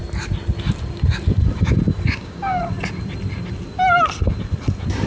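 Domestic cat crunching and chewing chicken bones: irregular cracking bites, two or three a second. Twice, about two and three-quarter and four seconds in, the cat gives a short wavering mew.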